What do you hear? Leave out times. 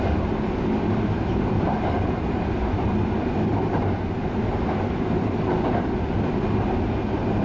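Sanyo 5030 series electric train running along the line, heard on board: a steady rumble of wheels on rail with repeated clicks over rail joints and a faint whine from its Fuji Electric VVVF-IGBT traction inverter and motors.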